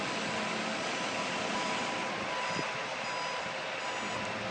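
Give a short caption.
Reversing alarm of a boat-yard forklift beeping in a steady repeated series, over the machine's engine running.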